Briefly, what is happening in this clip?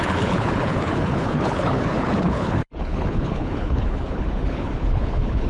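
Sea water lapping and sloshing around a sea kayak and washing over the rocks close by, with wind on the microphone.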